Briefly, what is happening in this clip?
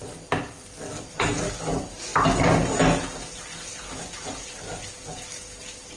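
Potato-and-nduja ravioli filling being mixed in a glass bowl.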